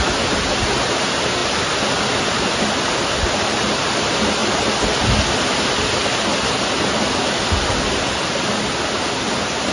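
Steady rainfall, an even hiss of falling drops, with a few brief low thumps.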